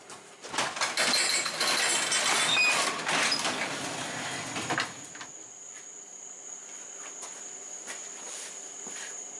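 A sectional garage door being raised, rattling and clattering along its tracks for about four seconds, then stopping. After it, crickets chirping in a steady high-pitched drone.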